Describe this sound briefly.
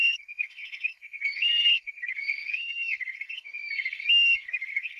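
Stone-curlew (karawan) calling.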